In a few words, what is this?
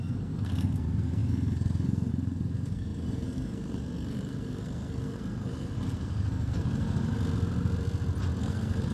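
auto-rickshaw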